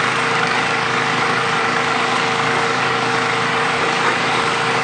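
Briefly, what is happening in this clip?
Hitachi ZX 470-3 high-reach demolition excavator running steadily. Its diesel engine and hydraulics make an even drone with a constant hum that holds the same pitch throughout.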